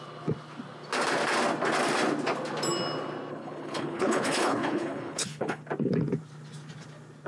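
X-ray equipment being slid and adjusted into position: two long scraping, rustling sweeps of about a second and a half each, with a brief faint beep between them.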